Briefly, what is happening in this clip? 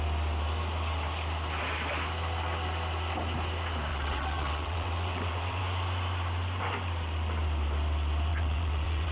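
Tata Hitachi crawler excavator working beside a dump truck, its diesel engine running with a steady low drone that rises and falls slightly as the machine swings and digs.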